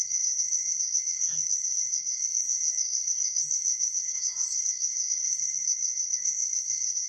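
A cricket chirping steadily, a high trill pulsing rapidly and evenly, with a few faint scratches of a marker on a whiteboard.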